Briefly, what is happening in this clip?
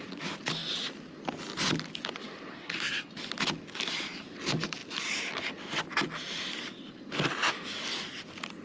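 Kitchen knife cutting a raw potato on a paper plate.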